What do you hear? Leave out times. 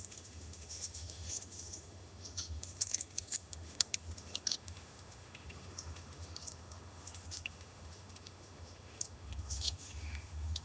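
Fox squirrel chewing a peanut held in its paws: faint, irregular crunching clicks over a low, steady rumble.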